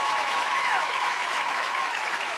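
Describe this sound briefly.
Studio audience applauding, a steady dense clapping throughout.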